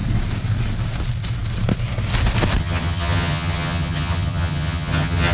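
Close rustling and crinkling right at the microphone, with scattered sharp clicks; it stops just before the end.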